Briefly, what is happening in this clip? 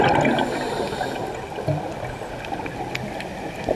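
A scuba diver's regulator breathing, heard underwater.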